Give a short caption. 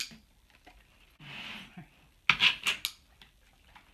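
A dog's claws scraping across an abrasive scratch board, filing the nails down. It comes in four short bouts of several quick strokes each, with pauses between.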